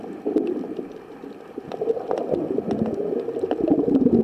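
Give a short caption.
Underwater water noise picked up by a waterproof compact camera while snorkeling: irregular gurgling and sloshing, with scattered faint clicks.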